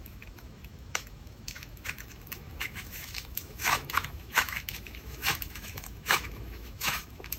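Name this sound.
slime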